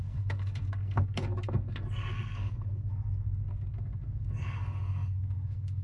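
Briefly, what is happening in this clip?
Ryobi cordless impact driver run in several short bursts, driving a mounting screw into the boat's gelcoated panel. A steady low hum runs underneath.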